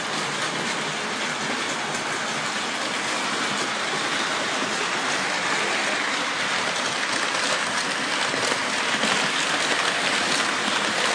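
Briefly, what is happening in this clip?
Märklin HO model trains running on the layout's metal track.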